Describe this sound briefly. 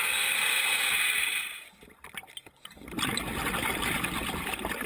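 Scuba diver breathing through a regulator underwater.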